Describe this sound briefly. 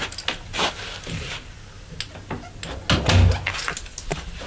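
A door being handled: irregular clicks and knocks.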